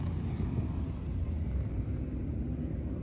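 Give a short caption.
Sports car engine and exhaust rumbling low and steady as the car pulls slowly away.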